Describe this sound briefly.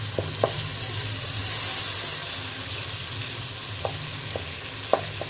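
Chopped tomatoes sizzling in hot oil in a karahi as a wooden spatula mashes and stirs them. A few sharp knocks of the spatula against the pan cut through the steady sizzle.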